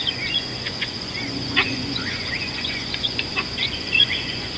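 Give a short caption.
Many birds chirping and trilling over a steady high-pitched insect drone.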